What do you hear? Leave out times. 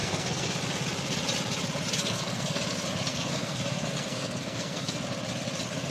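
Small engine of a walk-behind crop-cutting machine running under load as it cuts fenugreek, with a steady hiss from the cutting.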